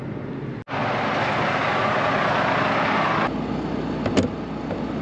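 Combine harvester running, a steady machine hum. After a brief dropout about half a second in it becomes a louder rushing noise, which drops back to a lower hum near three and a half seconds in, with a couple of sharp clicks.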